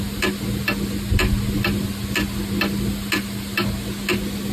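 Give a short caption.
Old pendulum wall clock ticking faintly and evenly.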